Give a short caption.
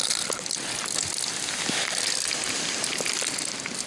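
Dry grass crackling and rustling close to the microphone.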